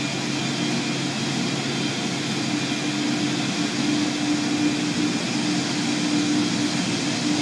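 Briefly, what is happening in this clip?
Automatic car wash equipment running.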